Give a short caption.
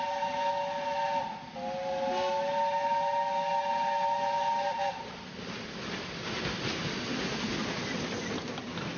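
Steam locomotive whistle sounding two long blasts.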